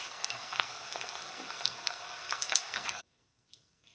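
Potatoes and pasta frying in oil in a pan, a steady sizzle with a few sharp crackles, cutting off suddenly a little after three seconds.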